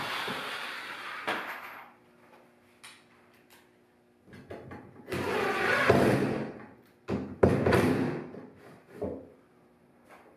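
Wood rubbing and scraping in three bursts of a second or two, with a few sharp knocks between them, as a clamped wooden rail is pressed and handled.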